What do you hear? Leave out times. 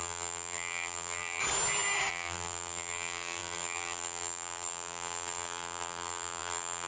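Small handheld electric rotary tool (die grinder) running at a steady high whine as its burr grinds and shapes a coconut-shell carving.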